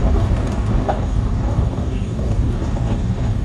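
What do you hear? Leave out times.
Engine and drivetrain of a full-size GMC Yukon-type SUV heard from inside the cabin while driving over rough grassy ground.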